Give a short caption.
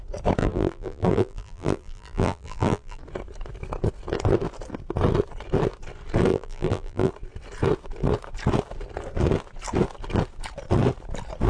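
A person chewing hard crushed ice right at the microphone.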